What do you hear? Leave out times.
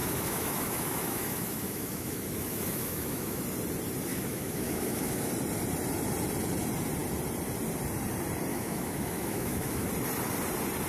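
Sea surf breaking and washing up a sandy beach in a steady, continuous wash, with wind buffeting the microphone.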